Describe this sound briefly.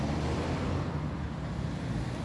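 Busy city highway traffic.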